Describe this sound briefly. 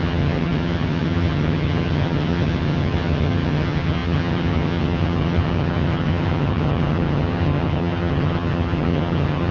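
Steady rush of wind on the microphone of a camera on a moving motorcycle, with road noise blended in.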